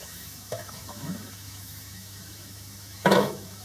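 Low steady hum with a few light clicks, and a single brief knock a little after three seconds in, the loudest sound.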